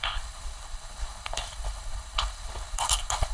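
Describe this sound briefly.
A metal spatula tool scraping and crushing a pressed powder blush in its plastic compact.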